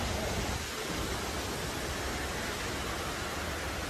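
Fukuroda Falls: a large waterfall giving a steady, loud rush of falling water.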